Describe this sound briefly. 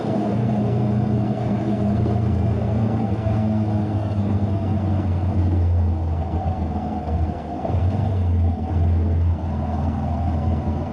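Motorcycle engine running steadily while riding, its pitch shifting a few times with speed, over a constant rush of wind and road noise on the bike-mounted camera.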